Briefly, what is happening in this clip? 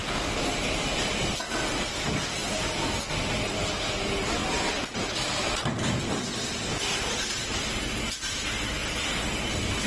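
Sheet-metal stamping press and press-shop machinery running: a steady, loud mechanical noise with hiss, broken by a few sharp knocks at irregular intervals.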